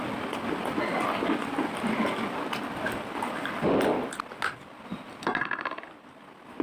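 Close-miked crunching and chewing of dry clay from a small clay cup (kulhad): grainy crackling, a loud crunch about three and a half seconds in, then a few scattered sharp crunches.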